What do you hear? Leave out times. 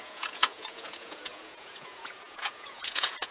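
Objects being picked up, moved and set down on a wooden workbench, with paper handled: scattered light knocks, clicks and rustles, faint and irregular.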